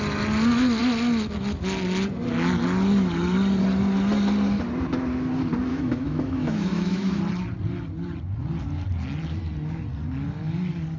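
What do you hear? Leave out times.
Off-road 4x4 race vehicles' engines revving hard, the pitch rising and falling again and again as they accelerate and back off, with bursts of rushing noise.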